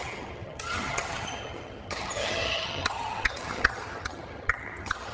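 Badminton play on an indoor court: a series of sharp clicks of racket hits and shoes on the hall floor, with short high squeaks in the second half, echoing in the large hall.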